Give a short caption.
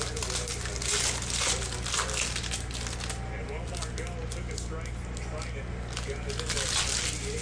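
Clear plastic wrapper of a trading-card pack being torn open and crumpled, crinkling in several bunches, with a few sharp ticks as the cards are handled. A steady low hum runs underneath.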